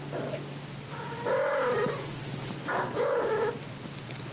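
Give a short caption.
A tabby cat making quiet, short calls.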